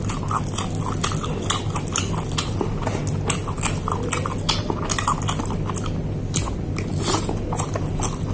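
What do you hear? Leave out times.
A person chewing rice and curry.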